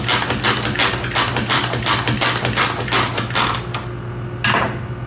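Pampered Chef manual food processor being pumped, its plunger spinning the blades through avocado with rapid ratcheting clicks, about five a second. The clicking stops about four seconds in, and one sharp knock follows shortly after.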